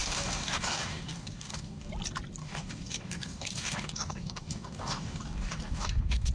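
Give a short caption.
Seawater sloshing and trickling against the hull of a small fishing boat, coming in irregular splashy surges over a steady low rumble.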